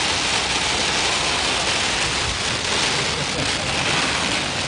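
Heavy rain on a moving car, heard inside the cabin as a loud, steady rush of noise, with the car's road noise beneath it.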